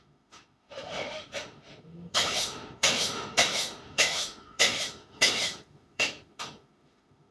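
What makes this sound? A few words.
cooking utensil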